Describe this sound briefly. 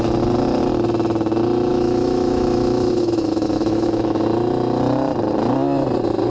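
Sport quad (ATV) engine running under load across sand, its pitch rising and falling again and again as the throttle is opened and closed.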